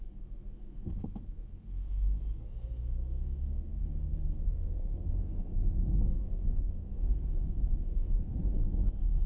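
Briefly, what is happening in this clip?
Car engine and road rumble heard from inside the cabin while driving.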